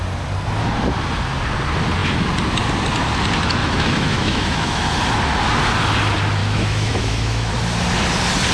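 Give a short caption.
Steady road traffic noise: car engines humming and tyres on the road.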